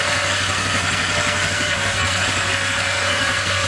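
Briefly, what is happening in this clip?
Honda Rancher ATV's single-cylinder engine idling steadily.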